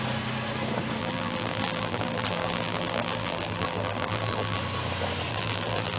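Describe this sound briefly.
Auto-rickshaw's small engine running steadily under way, heard from inside the open cabin with road and traffic noise.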